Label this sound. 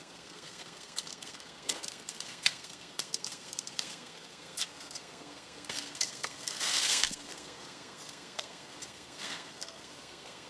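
plastic bag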